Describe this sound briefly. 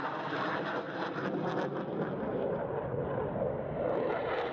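Saab JAS 39C Gripen fighter's single Volvo RM12 turbofan running in a loud, continuous jet roar with a crackling edge as it flies overhead.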